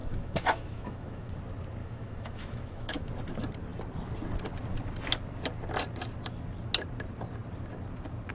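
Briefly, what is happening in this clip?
Small metal parts clicking and clinking at irregular intervals as a clutch master cylinder is fitted onto its bracket studs and its nuts and washers are handled.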